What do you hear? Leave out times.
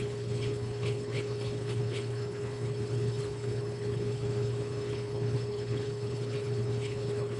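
A faint steady hum, a low drone with a thin higher tone over it. Now and then there are soft, short scratches of a flat paintbrush stroking fabric paint onto cloth.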